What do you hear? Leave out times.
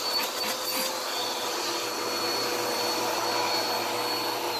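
Upright vacuum cleaner running steadily with a high-pitched motor whine.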